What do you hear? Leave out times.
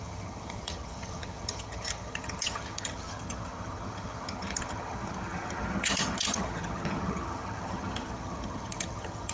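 Plastic K'nex rods and connectors clicking as they are handled and snapped together: scattered sharp clicks.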